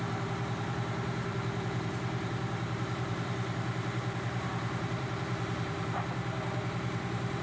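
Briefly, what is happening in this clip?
Fire truck engine running at a steady speed, a loud low drone.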